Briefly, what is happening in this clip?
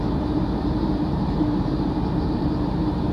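Steady hum inside an electric multiple-unit train carriage.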